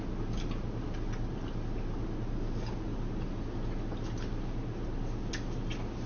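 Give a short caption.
Close-up chewing of pizza with small wet mouth sounds and light clicks scattered through, over a steady low background hum.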